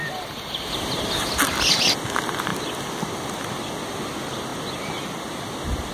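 Open-air rural background with a few bird chirps, the clearest cluster about two seconds in, and a dull low knock near the end; the cantering horse's hoofbeats are barely heard.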